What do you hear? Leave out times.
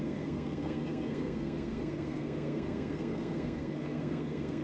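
Boeing 737-700's CFM56-7B jet engines running at taxi idle, heard inside the cabin as a steady drone with a low hum.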